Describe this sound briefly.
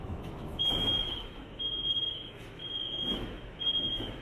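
CSR Zhuzhou 'AMY' light-rail train at a station stop.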